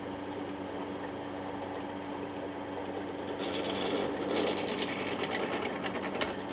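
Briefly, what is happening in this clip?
Benchtop drill press motor starting up and running steadily while a brad-point bit cuts into a hardwood block.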